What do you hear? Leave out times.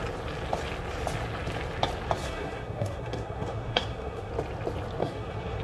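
Wooden spatula stirring vegetables in a large metal wok, with scattered light knocks and scrapes on the pan over a steady low frying sizzle.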